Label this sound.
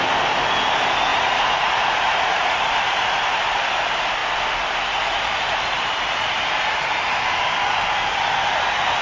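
crowd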